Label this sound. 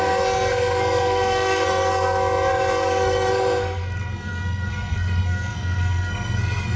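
train horn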